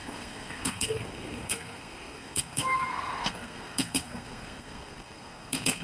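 Computer mouse clicking: about ten short, sharp clicks, several in quick pairs, spread over the few seconds.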